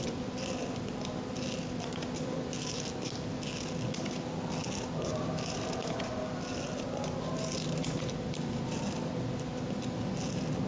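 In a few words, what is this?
scissors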